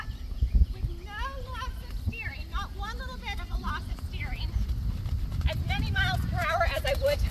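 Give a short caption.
A horse's hoofbeats on sand arena footing as it is ridden around the arena, over a steady low rumble.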